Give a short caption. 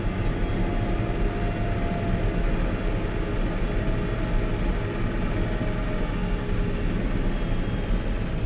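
Fendt Vario tractor heard from inside its cab while driving: a steady low engine drone, with tones gliding up and down as the engine speed changes.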